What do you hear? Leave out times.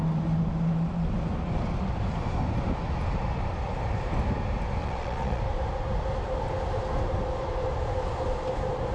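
Wind buffeting a helmet- or bike-mounted action camera's microphone, with the rumble of the bicycle rolling along a paved path.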